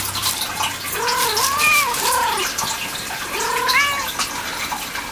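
Domestic cat meowing: a quick run of short meows, each rising then falling in pitch, from about a second in to nearly three seconds, then one more meow about four seconds in.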